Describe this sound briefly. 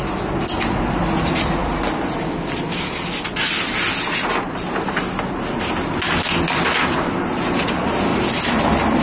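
Sheets of paper rustling as they are handled and laid out on a mat, with scattered small clicks from handling a marker pen and a small wire basket.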